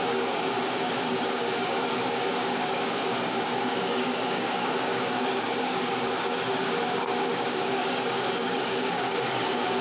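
Steady whir and hum of an air conditioner's fan, unchanging throughout, with a single faint click about seven seconds in.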